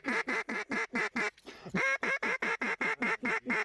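Mallard duck call blown by a hunter: a fast run of short quacks, about five a second, then a louder, longer quack about two seconds in that starts another run. It is a comeback call to pull circling ducks back down.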